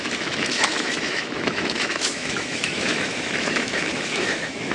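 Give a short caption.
Norco Sight full-suspension mountain bike riding a dirt trail: continuous tyre and trail noise with a steady patter of sharp clicks and knocks from the bike rattling over the ground.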